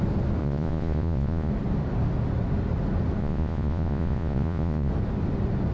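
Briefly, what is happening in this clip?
Tuned VW Golf R's turbocharged four-cylinder engine droning steadily under tyre and wind noise, heard from inside the cabin at motorway speed.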